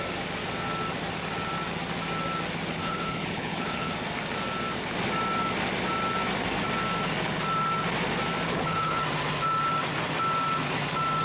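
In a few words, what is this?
backup alarm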